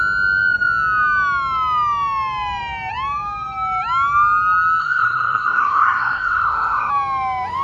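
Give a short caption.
Road traffic noise.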